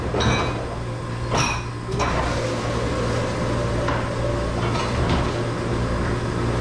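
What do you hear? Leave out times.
Dishes and plastic dish racks clattering and knocking as they are handled, irregular knocks over a steady low machine hum.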